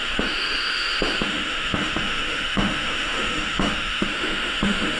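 Chalk tapping and scraping on a blackboard as words are written: irregular sharp taps about two a second over a steady background hiss.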